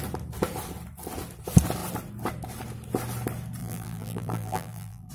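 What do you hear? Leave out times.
Dried corn husks and a paper cone being handled and pressed together on a wooden table.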